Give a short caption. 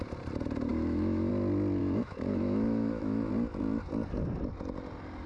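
Two-stroke fuel-injected (TBI) enduro motorcycle, a new engine still being run in, revving up and down again and again as it is ridden off-road.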